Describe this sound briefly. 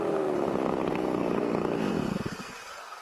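Ported Farmertec G888 chainsaw (an 880-class clone) blipped a few quick times.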